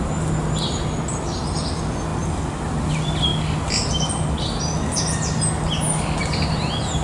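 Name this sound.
bird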